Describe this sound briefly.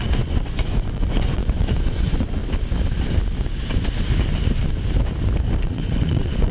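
Northern Rail diesel multiple unit running in along the platform, with wind buffeting the microphone.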